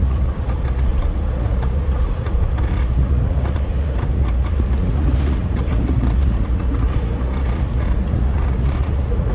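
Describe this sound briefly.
Bicycle riding noise: wind rumbling on the camera's microphone, with the bike creaking and rattling as it rolls.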